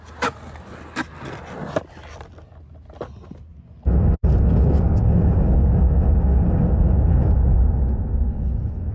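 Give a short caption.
Skateboard on a concrete skatepark.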